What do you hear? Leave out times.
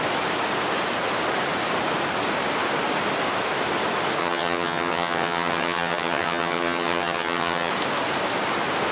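Light rain falling steadily, an even hiss with scattered individual drops ticking through it.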